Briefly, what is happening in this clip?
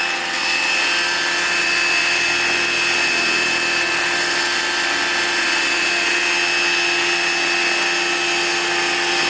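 Large electric-powered model helicopter of the Bell 214, 1.8 m rotor diameter, hovering and flying low: a steady high whine from the electric motor and drive, with the rotor noise beneath.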